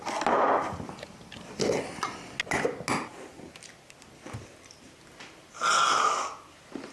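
A thump about half a second in, then a few sharp clicks and knocks as jars and a can are handled. Near the six-second mark comes a short hiss as an aerosol whipped-cream can is sprayed straight into the mouth.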